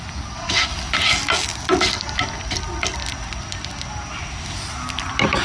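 Whole spices (black cardamom, cinnamon and bay leaf) sizzling in a spoonful of hot mustard oil in a nonstick frying pan, tempering until fragrant. There is a faint steady hiss with scattered sharp crackles, most of them between about a half and three seconds in, and a few more near the end.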